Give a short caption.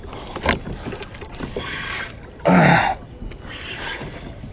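Water sloshing around a fishing kayak.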